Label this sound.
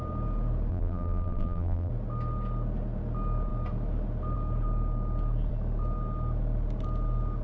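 backup alarm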